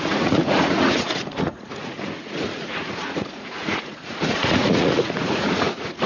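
Soaked cardboard being crumpled and pressed down by hand into a worm bin, with irregular rustling and scraping.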